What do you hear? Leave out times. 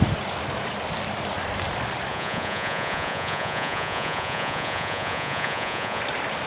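Steady trickle and splash of running water from a backyard koi pond.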